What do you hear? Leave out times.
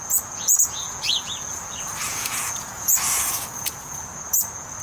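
Insects trilling steadily at a high pitch.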